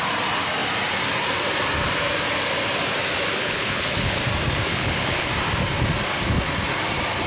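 Steam train making a steady rushing hiss, with low irregular thumps underneath from about one and a half seconds in.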